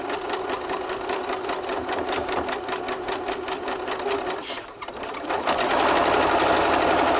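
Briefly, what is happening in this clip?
Electric home sewing machine stitching a zigzag along the edge of knit fabric.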